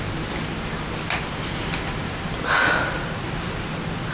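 A person sniffing once, smelling a freshly sprayed perfumed body mist, with a light click about a second before. Otherwise quiet room tone.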